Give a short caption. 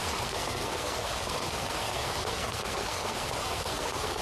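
Steady rain, an even hiss with faint ticks of single drops.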